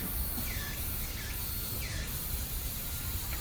Taoyuan - Grill
Morning, a group of people are barbecue in the park, Sony PCM D50 + Soundman OKM II